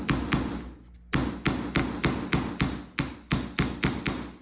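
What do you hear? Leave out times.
Steel Estwing claw hammer tapping 4d nails into a pine board.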